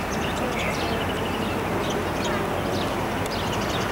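Birds chirping, many short high calls scattered throughout, over a steady low hum.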